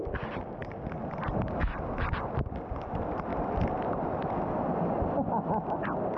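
Waterfall pouring and splashing directly onto a close-held action camera: a steady loud rush of falling water with many sharp ticks as drops strike the camera.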